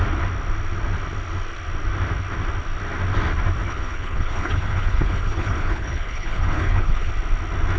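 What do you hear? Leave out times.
Steady low wind rumble on a ride-along camera's microphone while a mountain bike rolls along a paved road, with a continuous rattling hiss of tyres and bike parts.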